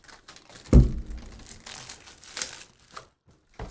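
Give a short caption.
Foil wrapper of a Panini Prizm football card pack crinkling and tearing as it is opened by hand.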